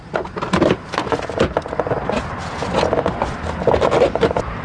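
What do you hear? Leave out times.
BMW X5 plastic airbox and intake boot being handled and pushed back into place: irregular sharp plastic clicks and knocks.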